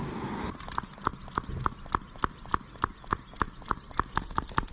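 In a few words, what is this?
bicycle pump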